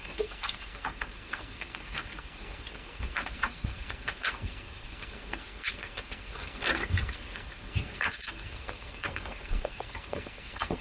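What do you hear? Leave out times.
Baby squirrels' claws scratching and pattering on a woven blanket as they climb, in irregular clicks and scrapes.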